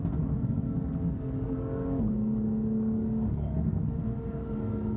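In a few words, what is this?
car engine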